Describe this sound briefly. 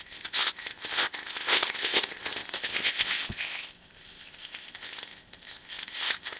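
Stack of cardboard trading cards flipped through and sorted by hand.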